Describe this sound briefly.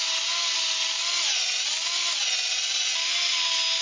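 Cordless drill spinning a 240-grit flex hone back and forth in the oiled cast iron cylinder bores of a Chevy 350 block: a steady motor whine over a loud hiss.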